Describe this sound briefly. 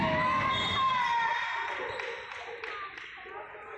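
Basketball game sounds: the ball thudding on the hardwood court with a few sharp knocks, short high squeals, and players and spectators calling out, all echoing in a large gym.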